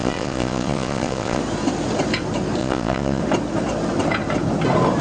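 Steam engine running with a steady hiss, and a run of sharp clicks and knocks in the middle and near the end.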